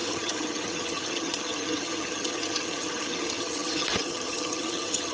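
Mysore bhajji batter frying in shallow oil in a pan: a faint, steady sizzle with small crackles and one sharper pop about four seconds in.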